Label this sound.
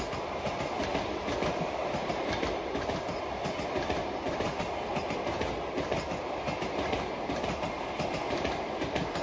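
passenger train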